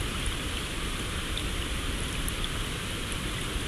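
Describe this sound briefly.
Rain falling on a river's surface.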